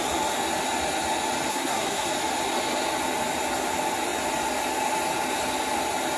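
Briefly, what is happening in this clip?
Steady fan noise: an even hiss with a faint hum.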